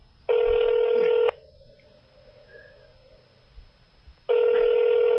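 Telephone ringback tone heard down the phone line: two rings about a second long each, about four seconds apart, while a transferred call rings through to a store department before it is answered.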